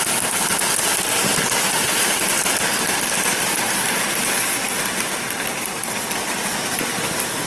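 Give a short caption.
A Kato N-scale Amtrak model train running past on the layout track: a light rattle of small wheels with rapid clicks.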